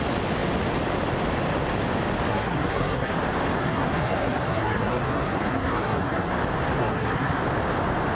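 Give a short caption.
Steady rush of wind and road noise from a Porsche GT3 RS Cup car driving at speed, picked up by a camera on its front hood.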